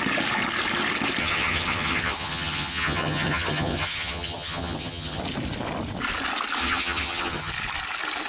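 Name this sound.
running water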